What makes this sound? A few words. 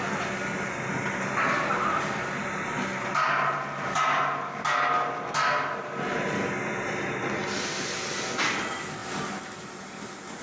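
batasa machine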